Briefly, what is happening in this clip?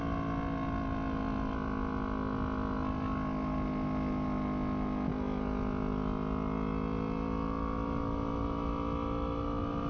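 Yamaha R3's 321 cc parallel-twin engine under way at fairly steady revs.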